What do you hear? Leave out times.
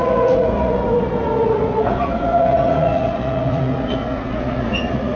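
Toyo Denki GTO-VVVF inverter and traction motors of a JR E127-0 series EMU whining under regenerative braking, heard from inside the car over the running rumble.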